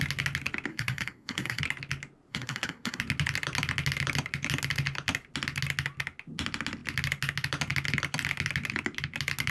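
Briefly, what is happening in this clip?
Fast, continuous typing on a FancyTech Origin 65A mechanical keyboard with lubed Geon Black switches, a foam-dampened POM plate and ABS keycaps.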